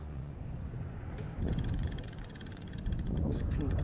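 Conventional fishing reel being cranked to wind in line, giving a rapid, even clicking that starts about one and a half seconds in, over a low rumble of wind on the microphone.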